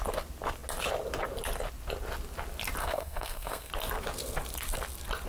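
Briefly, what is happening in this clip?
Close-miked eating: biting into and chewing pieces of chicken in spicy red curry, with many short, wet mouth clicks and smacks at an irregular pace.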